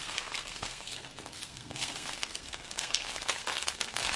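Clear plastic bags of diamond-painting drills crinkling as hands handle and turn a strip of them, a crackly rustle in uneven bouts that grows louder in the second half.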